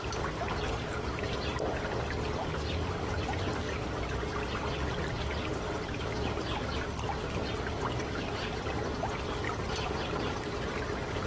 Rhöndorf, Löwenburgstr. - offener Abwasserkanal / open canal
07.05.2009 Rhöndorf, überirdisch geführte Wasserableitung am Strassenrand, vermutlich vom über dem Dorf gelegenen Drachenfels bzw. umliegenden Bergen / open canal at street level, clean water, probably from the Drachenfels and other surrounding mountains